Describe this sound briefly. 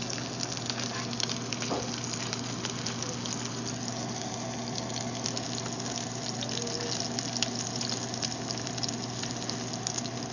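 Japanese A5 wagyu striploin sizzling in hot rendered fat in a cast-iron skillet, a steady frying hiss full of fine crackles, with an occasional sharper click.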